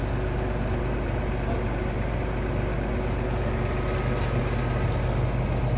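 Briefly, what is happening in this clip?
John Deere 330LC hydraulic excavator's diesel engine running steadily, a deep even hum.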